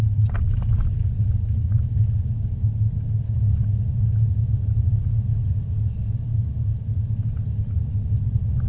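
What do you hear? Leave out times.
Steady low rumble of a car driving on a paved road, heard inside the cabin: engine and tyre drone with a few faint clicks.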